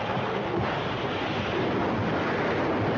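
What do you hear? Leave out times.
A giant sequoia falling.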